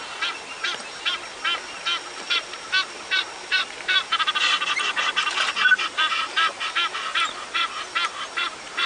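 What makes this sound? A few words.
wild dog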